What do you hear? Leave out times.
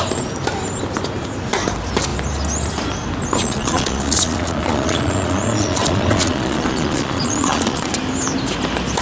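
Tennis balls being struck by rackets and bouncing on a hard court: a string of sharp pops and knocks at uneven gaps, as in play and ball-bouncing between points.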